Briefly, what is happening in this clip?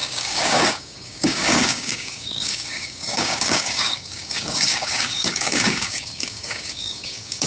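Leaves and twigs rustling and crackling, with scattered small knocks.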